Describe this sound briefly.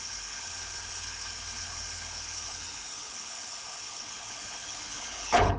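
Cordless drill boring a 1.5-inch hole through the steel wall of a 55-gallon drum.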